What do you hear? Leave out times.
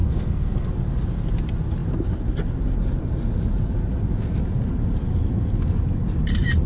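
Steady low rumble of a car driving, with road and engine noise heard from inside the cabin.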